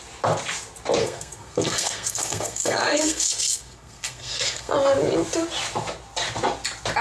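A woman's voice in short, broken bits of speech, between brief knocks and rustles from the phone being handled close up.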